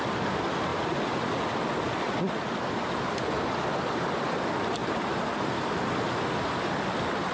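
Mountain stream rapids rushing steadily over boulders. Near the end the sound suddenly turns duller and loses its hiss.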